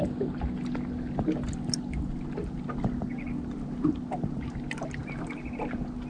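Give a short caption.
Small ripples lapping and plinking against a boat's hull just below the microphone, in many small irregular splashes, over a faint steady low hum.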